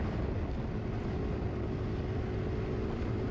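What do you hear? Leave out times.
A motor vehicle's engine running steadily while driving along a rough dirt road, with wind noise on the microphone and a slight rise and fall in engine pitch.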